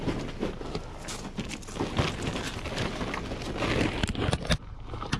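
Woven plastic IKEA bag rustling and crinkling as it is pushed and wedged into a car seat, with the cardboard figure boxes inside scraping and knocking against each other. A few sharper knocks come a little after four seconds in.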